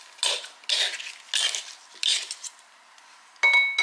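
Kitchen utensils working against dishes: a run of short scraping strokes roughly every half second, then a single ringing clink near the end.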